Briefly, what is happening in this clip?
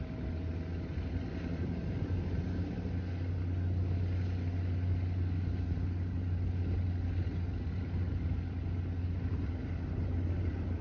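A diesel-hauled passenger train running, heard from an open carriage doorway.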